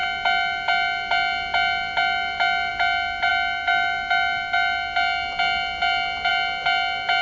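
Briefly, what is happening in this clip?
Japanese level-crossing alarm of the old standard type, dinging quickly and evenly.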